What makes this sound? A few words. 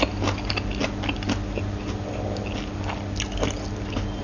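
chewing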